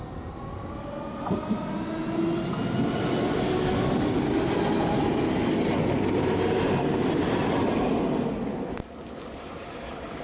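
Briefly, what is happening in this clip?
Passenger trains running through a station.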